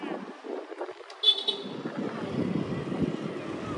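Distant city traffic with a short, high toot of a car horn about one and a half seconds in.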